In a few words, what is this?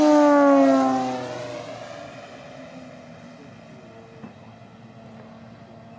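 model airplane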